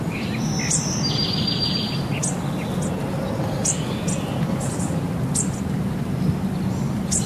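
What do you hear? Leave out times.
Chirping bird calls.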